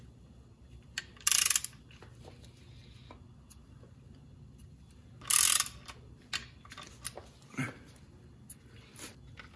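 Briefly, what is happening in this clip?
Socket ratchet clicking in about five short bursts, with lighter clicks and taps between, as the clutch pressure-plate bolts are drawn down evenly onto the flywheel.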